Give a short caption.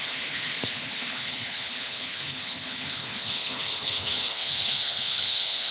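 TT-scale model train, a Tillig Vectron locomotive hauling Hornby TT120 Mk3 coaches, running on a layout.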